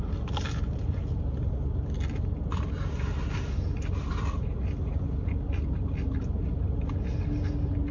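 A person chewing a bite of toasted sourdough grilled cheese sandwich, with faint, irregular mouth and crunching sounds over a steady low rumble.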